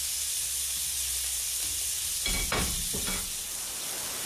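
Eggs frying sunny side up in a nonstick frying pan, with a steady sizzle. A few light knocks come about two and a half to three and a half seconds in.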